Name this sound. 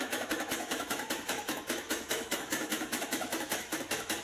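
pen tapping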